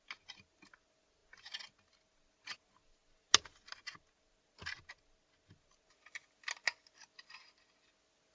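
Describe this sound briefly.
Small metal parts of a rusty Louxor Supra bicycle lantern (c. 1905) clicking, ticking and scraping irregularly as they are pried with a screwdriver and worked apart by hand, over a faint steady hum.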